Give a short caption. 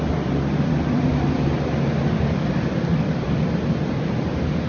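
Flood-drying equipment, carpet air movers and dehumidifiers, running together: a steady rush of blown air with a low motor hum underneath.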